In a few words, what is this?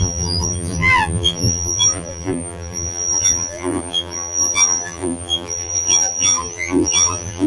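boat squeak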